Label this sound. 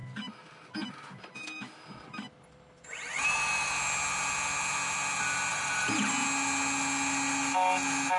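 key cutting machine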